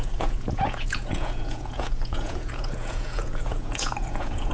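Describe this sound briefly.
Close-up eating sounds: a person chewing noodles and fresh greens, with many short wet, crunchy clicks.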